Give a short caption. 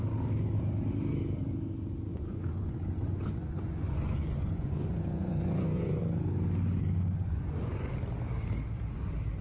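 A line of cruiser motorcycles riding past one after another, their engines loud and steady, swelling and falling in pitch as each bike goes by.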